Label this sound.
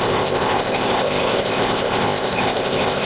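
power feed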